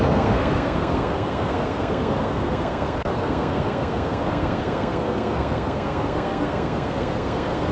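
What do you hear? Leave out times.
Steady rush of a fast mountain river running over stones.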